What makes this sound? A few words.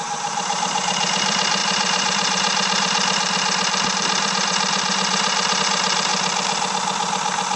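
boat motor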